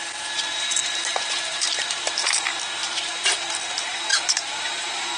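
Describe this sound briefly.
Irregular plastic clicks and snaps of mechanical keyboard switches and keycaps being pressed into place, with a few longer scraping bursts, over a faint steady hum.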